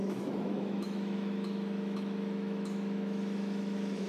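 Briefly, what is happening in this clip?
CNC hydraulic press brake bending long steel sheet: the machine's pump motor hums steadily, with sharp metallic clanks as the sheet is handled and bent.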